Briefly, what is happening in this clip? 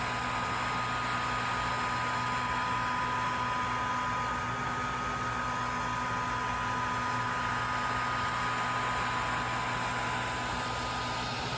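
Swiitol 18-watt diode laser engraver running as it engraves lines into MDF: a steady fan whoosh from the laser head with two faint steady high whine tones over a low hum.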